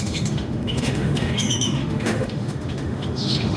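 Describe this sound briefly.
Lovebirds chirping in many short, high calls, with some wing fluttering in the cage.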